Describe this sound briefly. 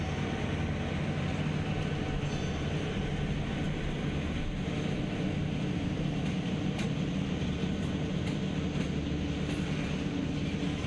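Norfolk Southern diesel freight train passing: the locomotives' engines run steadily as they approach and go by, and the sound grows gradually louder as the train of covered hopper cars rolls past.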